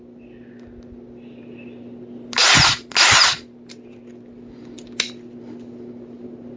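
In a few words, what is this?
cordless drill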